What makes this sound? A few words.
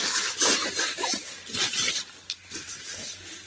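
tent fabric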